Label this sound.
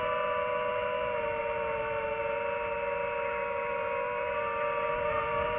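drone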